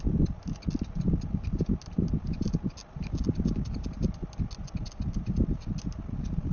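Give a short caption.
Crafting handling noise from a hot glue gun being worked along a photo frame's edge, with many small irregular clicks and ticks over a low, uneven rumble.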